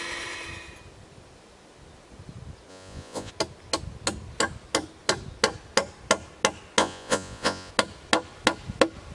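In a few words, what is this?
hammer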